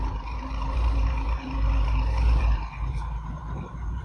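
Low engine rumble of a passing motor vehicle, steady for about three seconds and then easing off, with a faint hum over it in the first half.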